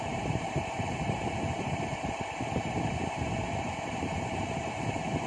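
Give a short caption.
Steady mechanical hum with an even rushing noise, unchanging throughout, like ventilation or machinery running.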